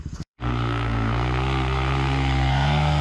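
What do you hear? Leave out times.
Enduro dirt bike engine, idling, cutting out for a moment.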